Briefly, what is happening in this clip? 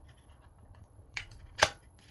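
A few sharp clicks and taps from handling a lipstick and its packaging.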